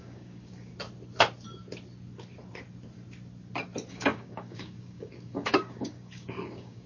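Chopsticks and a metal spoon clicking and tapping against ceramic bowls and plates during a meal: a scattering of short sharp clicks, the loudest about one and a half seconds in, over a faint steady low hum.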